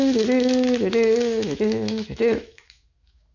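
A woman humming a few held notes of a tune, with light crinkling of thin plastic packets of diamond-painting drills; the humming stops about two and a half seconds in.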